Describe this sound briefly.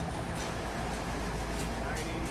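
A freight container train rolling past on the rails, a loud steady rumble with scattered sharp clicks from the wheels.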